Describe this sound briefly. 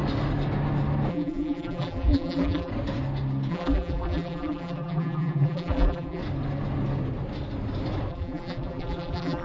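Jeep Cherokee prerunner driven hard over rough dirt, heard from inside the cab. The engine note rises and falls with the throttle, over a steady rumble of tyres and gravel, with frequent rattles and knocks from the body and suspension.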